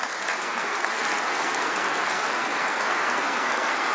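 Audience applauding steadily, a dense even clapping that builds briefly at the start and then holds.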